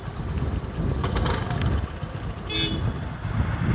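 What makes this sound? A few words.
traffic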